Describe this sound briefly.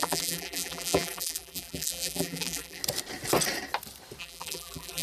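Cleavers slicing carrots on wooden chopping boards.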